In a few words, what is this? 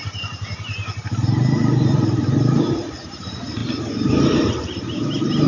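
birds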